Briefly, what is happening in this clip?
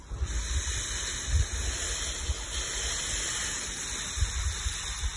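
Water spraying from a garden hose onto soil and plants.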